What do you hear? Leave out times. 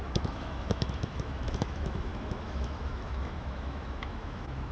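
Footballs being kicked on a grass pitch.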